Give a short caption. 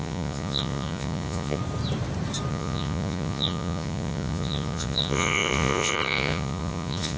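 Plastic wiring connectors being handled and fitted together: faint clicks and rustling.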